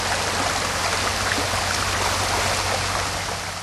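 Steady rushing hiss of outdoor field audio, like running water, over a low hum, fading out near the end.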